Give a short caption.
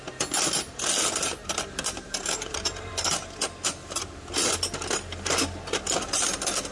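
Metal hand tools, sockets and wrenches, clinking and clattering in a tool cart as someone rummages through them, in a quick irregular run of sharp clacks. A low steady hum sits underneath.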